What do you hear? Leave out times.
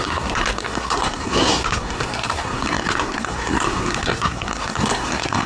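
Walking on a paved trail with a trekking pole: a constant run of irregular sharp clicks and crackles from footsteps, the pole tip striking the asphalt and the hiker's clothing rustling against the hand-held camera.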